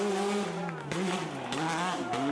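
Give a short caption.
Rally car engines revving hard, their pitch climbing and dropping through gear changes as one car after another drives past, with some tyre squeal.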